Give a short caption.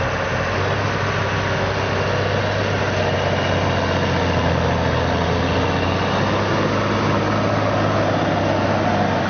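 Heavy diesel engines of a farm tractor and a lorry running under load as the tractor tows the lorry through a muddy field.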